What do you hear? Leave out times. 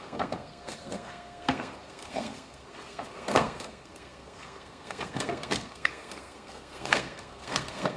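Car battery being set into its tray in the engine bay and handled: a series of irregular knocks, clunks and rattles.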